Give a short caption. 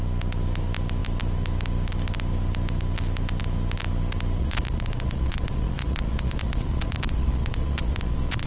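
Steady low electrical hum with a thin high tone, flecked with irregular crackling clicks of static, on a light aircraft's intercom audio feed.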